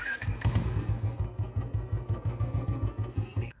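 Motorcycle engine running with an even, rapid beat, about eight pulses a second, cutting off suddenly near the end.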